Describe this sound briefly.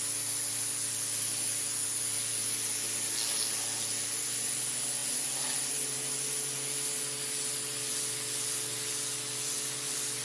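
Gerni pressure washer running steadily: a motor hum under the hiss of water from a rotating jet nozzle spraying onto a concrete path.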